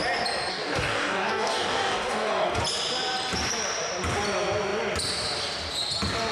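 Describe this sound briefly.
Indoor basketball game: the ball bouncing on a hardwood court, short high squeaks of sneakers, and players' voices calling out, all echoing in a large hall.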